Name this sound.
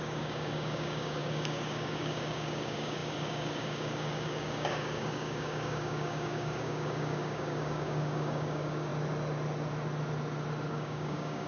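machine hum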